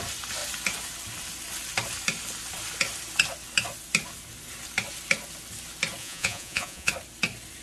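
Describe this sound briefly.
Pieces of squirrel meat sizzling as they fry in a nonstick wok, with a wooden spatula stirring them and knocking against the pan in many quick, irregular clicks.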